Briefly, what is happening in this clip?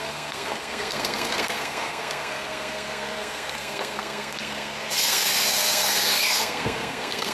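Ponsse Scorpion forest harvester running steadily while its harvester head processes a stem.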